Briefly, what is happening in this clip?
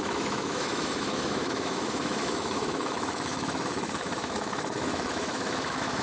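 MH-60R Seahawk helicopter lifting off and flying away.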